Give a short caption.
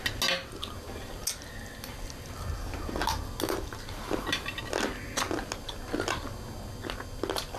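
Eating sounds: chewing and mouth smacks with many sharp, irregular crunches as two people eat spicy instant noodles and fried chicken feet.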